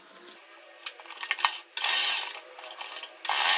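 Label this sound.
sewing machine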